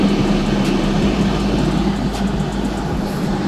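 Rosenstein & Söhne 4.5-litre hot-air fryer running on its fries program at 200 °C: its fan gives a steady whir with a low, constant hum. A sound-level meter reads just over 50 dB(A) from it.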